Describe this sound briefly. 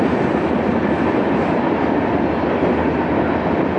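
Freight cars of a passing mixed freight train (tank cars and covered hoppers) rolling by: a steady noise of steel wheels on rail, with scattered clicks.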